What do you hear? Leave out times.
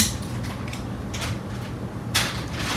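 Handling noise of a drone frame being closed up: scattered light clicks and taps of the carbon top plate and parts being fitted together by hand, with some rustling, over a steady low hum.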